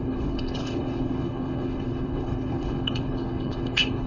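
Small clicks of plastic action-figure parts being handled, with one sharp click about four seconds in as a plastic peg is pushed into place, over a steady low hum.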